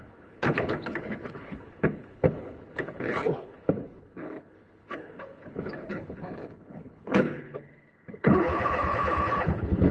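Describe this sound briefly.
Irregular footsteps and knocks.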